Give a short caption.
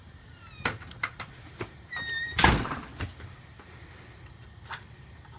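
A front door opening.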